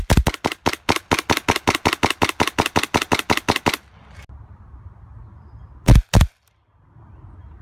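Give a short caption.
WE-Tech Desert Eagle gas blowback airsoft pistol firing, slide cycling with each shot.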